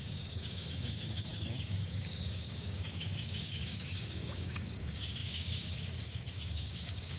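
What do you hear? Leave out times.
Steady high-pitched insect trilling.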